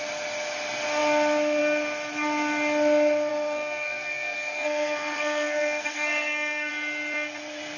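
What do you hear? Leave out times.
CNC router spindle whining steadily as its bit carves grooves into a wooden door panel, with a hiss of cutting over the tone. The whine dips briefly now and then as the load changes.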